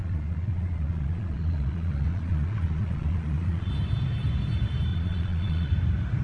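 Steady low rumble of nearby street traffic and engines. A thin high whine sounds for about two seconds starting around three and a half seconds in.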